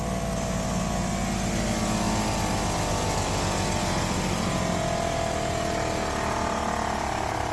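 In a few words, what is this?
woodchipper engine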